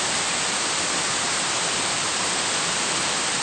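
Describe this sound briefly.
Steady, even rush of a waterfall pouring in several strands over a rock ledge into a pool.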